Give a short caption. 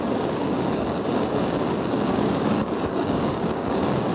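Self-pressurizing alcohol stove burning bioethanol, its vapour jet giving a steady rushing noise while the flame burns very unstably: the owner puts this down to the jet nozzle being too small, so the alcohol gas comes out under too much pressure.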